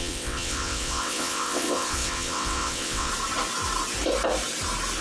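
Water running steadily from a kitchen tap into a sink, with two short knocks a little past four seconds in.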